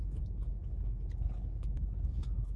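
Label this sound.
car cabin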